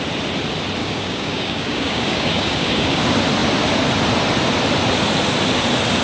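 Steady rush of stream water pouring over a small weir, a little louder from about one and a half seconds in.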